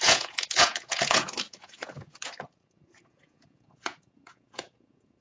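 Foil wrapper of an Upper Deck hockey card pack torn open and crinkled for about three seconds, followed by a few short, soft clicks.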